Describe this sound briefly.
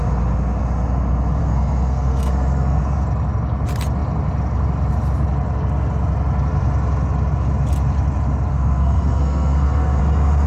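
A diesel train passing close by.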